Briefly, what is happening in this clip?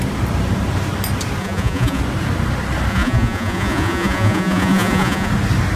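Steady street traffic noise from passing motor vehicles.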